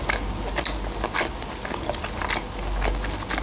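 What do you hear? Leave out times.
A person chewing a mouthful of meat roll with cheese and potato: irregular small mouth clicks.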